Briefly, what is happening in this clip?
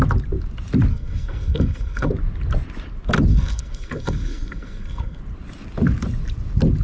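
Water lapping and slapping against the hull of a Hobie Compass fishing kayak in small irregular splashes and knocks.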